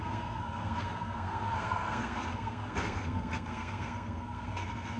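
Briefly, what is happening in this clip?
Car engine and tyre noise inside the cabin of a moving car.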